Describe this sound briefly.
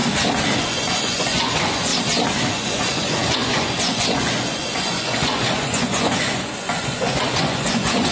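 Vertical stick-bag packaging machine running: a steady mechanical clatter with frequent sharp clicks and clacks from its moving sealing and cutting parts.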